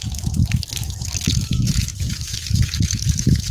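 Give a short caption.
Thin stream of water from a brass tap on a rainwater storage tank, trickling and splashing onto a concrete block and gravel. Irregular low thumps run under it.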